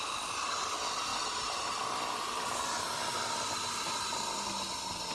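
Fast air jet from a blower hose rushing out through a funnel: a steady rushing hiss. The airflow is holding a light ball up inside the upturned funnel.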